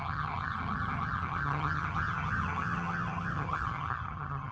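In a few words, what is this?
siren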